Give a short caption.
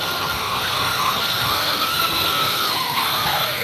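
A radio-controlled off-road car's motor and gearbox whining under throttle.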